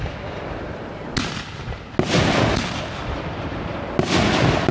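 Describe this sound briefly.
Aerial fireworks shells bursting one after another at irregular intervals, about twenty sharp bangs, each trailing off in a fading echo.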